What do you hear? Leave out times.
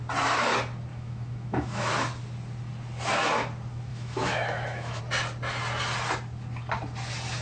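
Steel drywall knife scraping and smoothing joint compound across a drywall ceiling, feathering it out in short, irregular strokes, a few louder than the rest. A steady low hum lies underneath.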